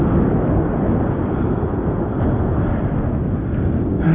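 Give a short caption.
Ocean shore break: steady rushing of surf and whitewater, heavy in the low end.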